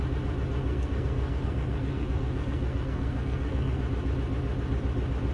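2012 VW Jetta's 2.0-liter four-cylinder engine idling roughly, with a steady low pulse that is slightly uneven: cylinder one is misfiring constantly, a misfire traced to a faulty spark plug wire.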